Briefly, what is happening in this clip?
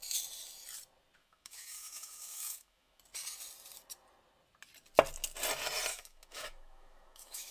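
Glass muller grinding genuine azurite pigment (PB30) into watercolour paint on a glass slab.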